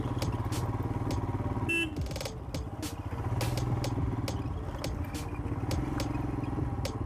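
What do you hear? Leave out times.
Motorcycle engine running steadily under way.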